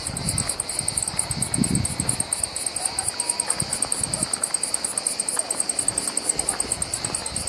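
Cicadas shrilling in the pine scrub: a steady, high-pitched, rapidly pulsing buzz that starts abruptly after a brief silence at the very beginning.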